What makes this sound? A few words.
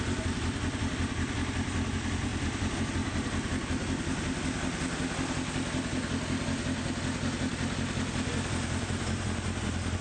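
motorcycle engine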